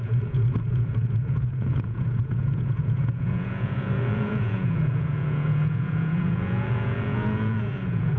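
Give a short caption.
Fiat Seicento rally car's engine under hard driving, heard from inside the cabin.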